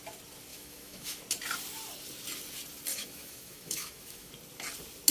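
A metal spatula stirring pork pieces in liquid in a wok, scraping and knocking against the pan at irregular moments, with one sharper clank near the end.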